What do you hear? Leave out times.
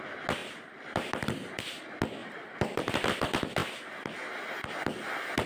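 An anar (flower-pot fountain firework) hissing steadily as it sprays sparks, while the ring of small bijli bomb firecrackers around it goes off in sharp bangs.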